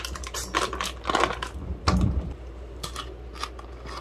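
A run of small clicks and crinkling handling noises, with a dull thump about two seconds in and a few more clicks near the end.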